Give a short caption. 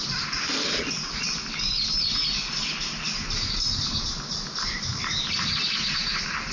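Several wild birds singing and calling at once, mostly short high chirps and whistles.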